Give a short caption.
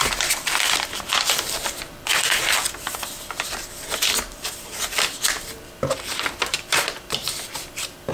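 Kraft wrapping paper crinkling and rustling as it is folded and creased by hand around a flat print, in uneven rustles with short crisp crackles.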